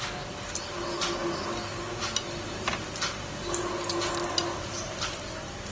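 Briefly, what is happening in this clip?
Hands rubbing spice paste into whole fish on a plate: quiet, wet squishing with faint scattered clicks, over a faint steady low hum.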